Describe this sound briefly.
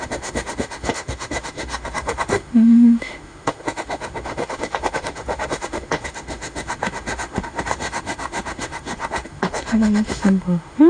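A coin-shaped scratcher scraping the coating off a paper scratch-off lottery ticket in quick, repeated short strokes, with a few sharper clicks as it catches the card.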